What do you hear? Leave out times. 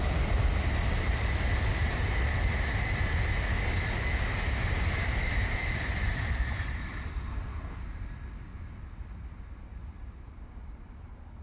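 N700-series Shinkansen trains passing at high speed.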